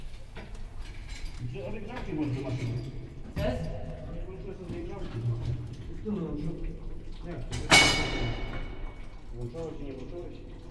two maintenance workers fixing a broken pipe, discussing their work, one of them heard of hearing, not saying much, the other talking a bit gibberish and cursing